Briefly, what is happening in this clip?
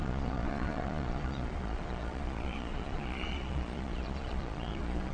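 Indian Railways WAP-class electric locomotive approaching slowly, a steady low rumble.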